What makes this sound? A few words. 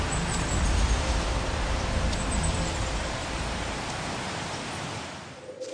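noise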